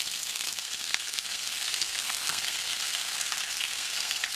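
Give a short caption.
Pieces of parboiled pork intestine sizzling steadily in hot oil with fried garlic in a pot, with fine crackling throughout, as they are seared to firm them up. They are being turned in the pot.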